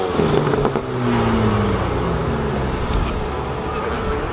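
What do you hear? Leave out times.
Alpine A110 sports car's turbocharged four-cylinder engine revving as it drifts in circles.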